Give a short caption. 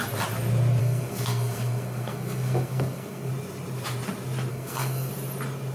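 Scaletrains CN ET44AC model locomotive running slowly along the track: a steady low hum that shifts in pitch a few times, with scattered sharp clicks.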